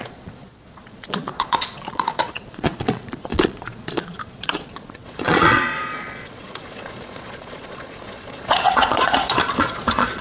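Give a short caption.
Close-miked crunchy chewing and biting, many sharp crunches in irregular bursts, dubbed in as the flytrap's eating.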